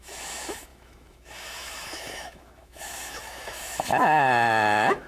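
Homemade membrane instrument, a glove stretched over a cut-off mustard container, blown through a side hole so the air pushes past a straw against the membrane, which is held down with a finger. First three breathy puffs of air with no tone, then about four seconds in a loud, terrible buzzing honk whose pitch dips and rises, cutting off after about a second; a second tone starts just before the end.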